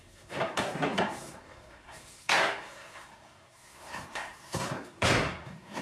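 Plastic clacks and knocks from handling a shop dust extractor's hose, wand and the case on its top: a string of separate bumps and scrapes, the loudest about two and a half and five and a half seconds in.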